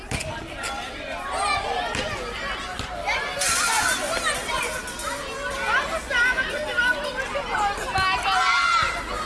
Streliška ulica, Ljubljana - kids on school yard
kids playing on school yard at Streliška ulica.
(Sony PCM-D50, DPA4060)
Ljubljana, Slovenia, 7 November 2012